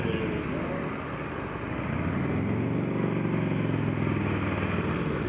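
Big touring motorcycles' engines running as the bikes ride through tight turns close by. One engine's note rises and falls again about midway through.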